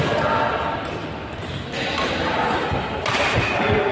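Badminton play in a large indoor hall: a few sharp hits and thuds, from rackets on shuttlecocks and feet on the court, over voices in the background.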